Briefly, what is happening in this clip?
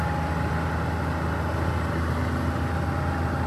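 Snowmobile engine running at a steady cruise with a constant high whine from the drive as it rides along a packed trail.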